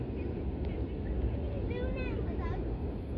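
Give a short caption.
Steady cabin noise of a jet airliner descending on approach: a constant low rumble of engines and airflow. Faint, indistinct passenger voices sound now and then in the background.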